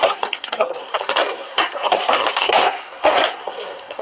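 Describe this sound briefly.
A mastiff chewing and crushing a plastic bottle: a dense run of irregular crackles and crunches of the plastic.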